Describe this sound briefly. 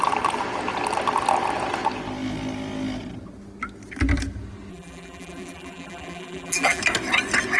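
Keurig single-serve coffee maker running with a steady hum.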